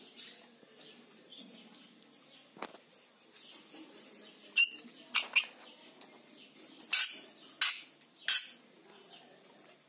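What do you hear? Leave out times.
Rainbow lorikeet giving short, harsh screeches, about nine in all: one early.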